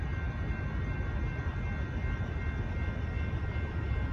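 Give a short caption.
Railroad crossing warning bells ringing steadily over a low rumble, the crossing activated for an approaching train.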